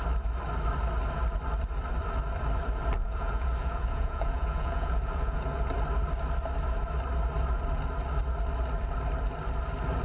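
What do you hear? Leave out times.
Wind buffeting a handlebar-mounted action camera's microphone on a moving road bike, a steady low rumble mixed with tyre noise on asphalt.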